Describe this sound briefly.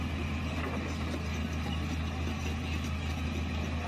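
A dump truck's diesel engine runs steadily with a constant low hum while its hydraulic bed tips up to dump a load of soil.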